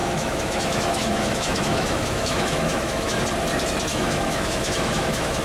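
A John Deere 6300 tractor's diesel engine runs steadily while it drives a John Deere 328 small square baler that is taking in and baling hay. Over the engine, the baler's pickup and plunger mechanism keep up a steady, fast clatter.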